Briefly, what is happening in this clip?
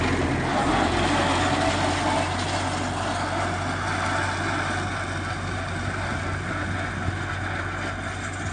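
MTZ-50 tractor's four-cylinder diesel engine running steadily at working speed while it drives an RK-185 rotary mower cutting lucerne.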